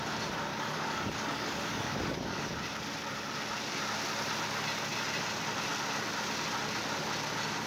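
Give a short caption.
Tümosan 5275 tractor's engine running steadily under load, with a Türkay drum mower spinning as it cuts triticale.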